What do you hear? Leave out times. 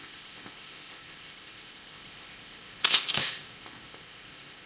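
Steady rain hiss throughout.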